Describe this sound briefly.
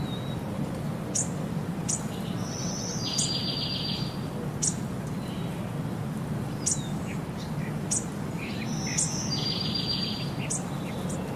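Bird chirps.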